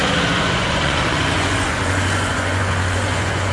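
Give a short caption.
Forklift engine running close by.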